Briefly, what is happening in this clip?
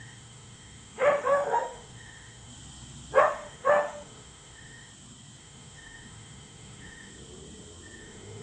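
A dog barking in short bursts.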